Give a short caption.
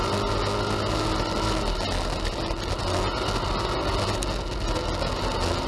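IMCA Hobby Stock race car engine at racing speed, heard loud from inside the cockpit. Its pitch rises and falls as the car runs through the turns and down the straights.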